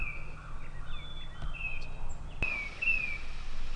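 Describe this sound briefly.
Small birds chirping.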